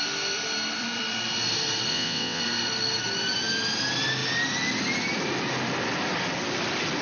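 The Rolls-Royce Pegasus turbofan of an AV-8B Harrier II running at high power for a vertical takeoff: a loud jet rush with a steady high whine that rises in pitch about halfway through as the engine spools up and the jet lifts off the deck.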